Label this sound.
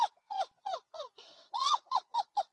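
laughter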